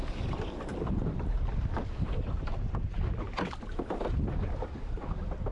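Loud wind buffeting the microphone over the noise of a small boat moving through the sea.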